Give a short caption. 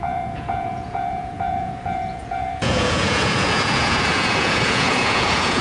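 A level-crossing bell rings in steady repeated dings.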